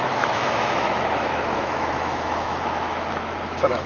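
Massed calling of a huge flock of birds, countless calls merging into one steady chatter, over a low steady hum.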